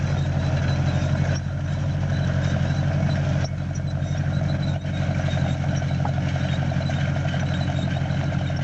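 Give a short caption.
1948 Ferguson TE20 tractor's four-cylinder engine running steadily while it pulls a seed drill.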